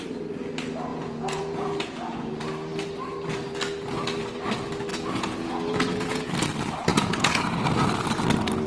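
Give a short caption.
Roller skis rolling uphill on asphalt.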